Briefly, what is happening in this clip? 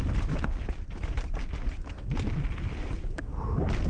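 Mountain bike rattling and rumbling over a wet, rough dirt trail at speed, with a steady low rush of wind on a helmet-mounted microphone and frequent knocks as the bike hits roots and bumps.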